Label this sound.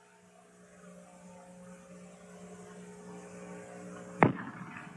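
rifle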